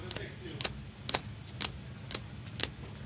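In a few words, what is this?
card holders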